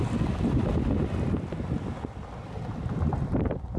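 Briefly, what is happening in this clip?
Wind buffeting the microphone of a phone filming from a moving vehicle.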